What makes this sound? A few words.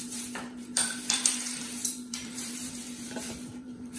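room tone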